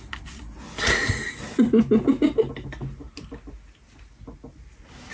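A breathy exhale, then a short pulsed laugh about two seconds in, with faint taps of trading cards being handled and laid on the table; another breathy exhale near the end.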